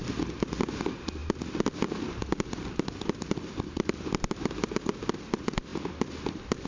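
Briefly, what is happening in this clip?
Fireworks display: a dense, continuous barrage of bangs and crackling from bursting shells.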